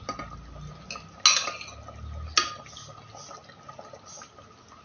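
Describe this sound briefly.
Metal ladle scooping chicken curry out of an aluminium rice-cooker pot into a bowl, clinking sharply against the pot several times, with soft sloshing of the sauce.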